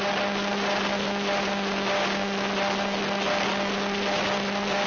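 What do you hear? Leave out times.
Multiplex Twinstar II's twin 1350Kv electric motors and propellers droning steadily at a constant cruise throttle, heard from on board over a steady hiss of wind or radio static.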